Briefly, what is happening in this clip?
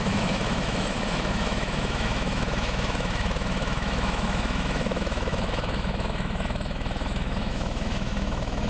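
Eurocopter EC130 helicopter running with its rotor turning on the ground: a steady turbine whine over rotor noise.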